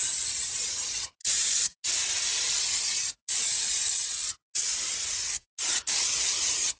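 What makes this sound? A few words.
aerosol spray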